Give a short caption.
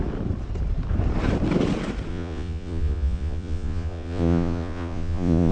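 Wind rushing over a GoPro microphone during a snowboard run.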